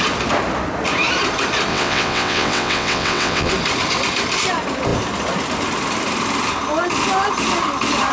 Fullmoon Nachtspaziergang Part II
Fullmoon on Istanbul, walking uphill through Fulya.